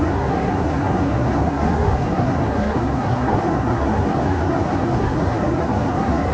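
Steady engine and rushing-air noise inside a KC-135 Stratotanker's boom pod in flight, even throughout and heaviest in the low end.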